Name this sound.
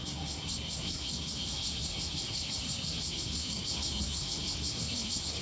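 insects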